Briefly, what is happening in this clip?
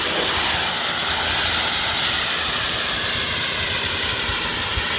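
Pressure washer spraying a concrete wall.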